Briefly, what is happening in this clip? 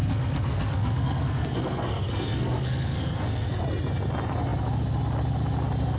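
Bagger motorcycle's engine running steadily while riding at road speed, with wind and road noise over it.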